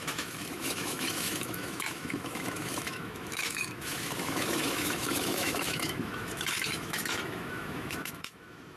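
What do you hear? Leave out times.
Lumps of charcoal being set onto a burning wood fire in a Picogrill 398 stainless-steel fire pit, clinking and knocking against each other and the thin steel fire bowl. There are many small clinks throughout.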